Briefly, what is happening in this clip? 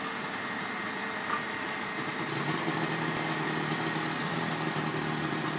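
Heavy machinery engine running steadily.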